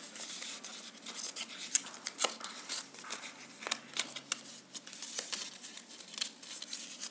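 A sheet of paper being folded and creased by hand, making irregular crisp rustles and crackles.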